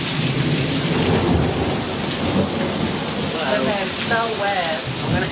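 Heavy rain pouring steadily, with a long, rolling rumble of thunder that builds from just after the start and carries on underneath the rain.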